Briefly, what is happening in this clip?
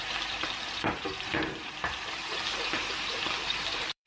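Chicken pieces and freshly added ground chili-shallot paste sizzling in a nonstick frying pan, with a spatula scraping and knocking against the pan a few times.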